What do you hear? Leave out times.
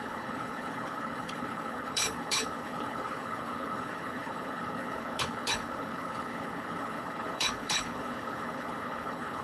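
Small hammer striking a hand-held chisel set against hot iron clamped in a vise.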